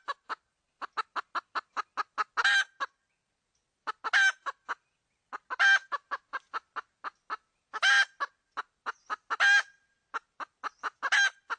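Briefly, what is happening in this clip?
Junglefowl hen cackling.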